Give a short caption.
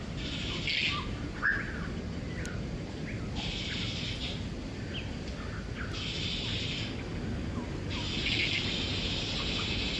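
Outdoor ambience of birds chirping in short, scattered calls.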